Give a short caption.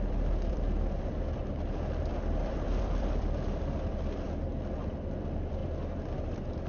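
A vehicle driving: a steady, low engine and road rumble with no sudden events.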